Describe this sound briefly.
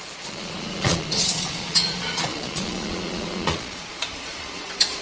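Beading machine running.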